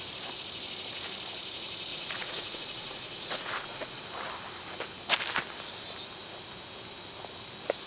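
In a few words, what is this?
insects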